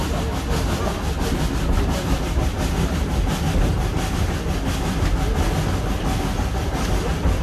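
1927 SACM 040T steam tank locomotive working uphill with a train, heard from the open coach right behind it: a steady heavy rumble of the locomotive and wheels on the rails, with its exhaust beating evenly.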